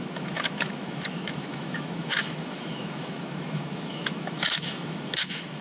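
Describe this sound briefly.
Metallic clicks and clacks of an M14 rifle being loaded by hand: a magazine rocked into the magazine well and the action worked to chamber a round. A few light clicks come first.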